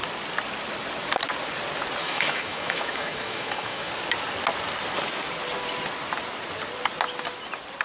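A steady, high-pitched insect chorus shrill from the surrounding scrub, with a few sharp clicks scattered through it. It fades out near the end.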